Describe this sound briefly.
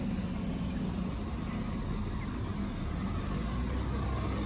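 Road traffic on a city street: a steady low rumble of passing vehicles.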